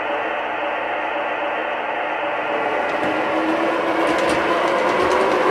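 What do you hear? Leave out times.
O scale model CTA elevated train running on the layout's track.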